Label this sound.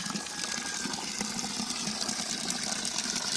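running water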